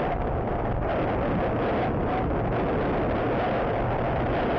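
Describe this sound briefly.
Heavy wind buffeting on an action camera's microphone as it rides on a moving motorcycle, with the motorcycle's engine and road noise underneath. The noise is steady throughout and drowns out everything else.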